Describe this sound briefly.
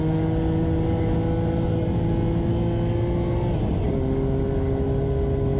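ATV engine under way.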